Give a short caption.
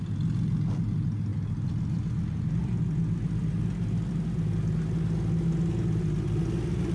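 Car engines running as an RWB Porsche 911 and other cars pull away, a steady low engine drone with some shifts in pitch.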